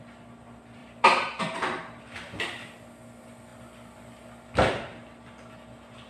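Kitchen clatter from things being handled: a quick run of knocks and rattles about half a second in, then one heavier thud about four and a half seconds in, over a faint steady hum.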